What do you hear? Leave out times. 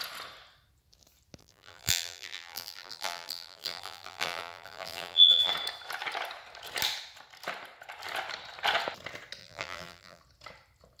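Toy trains handled on a wooden railway track: irregular clacks, knocks and rolling rattles as wooden engines and wagons are pushed, coupled and set down.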